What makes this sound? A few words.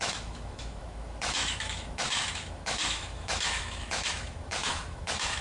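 airsoft pistol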